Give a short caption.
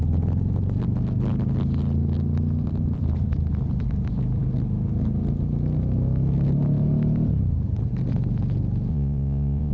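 Hyosung GT250 motorcycle's 250 cc V-twin engine running at low riding speed.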